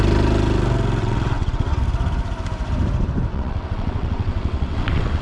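Honda Super Cub C125's single-cylinder four-stroke engine and exhaust running while the bike is ridden, fuller for the first second or so and then steadier.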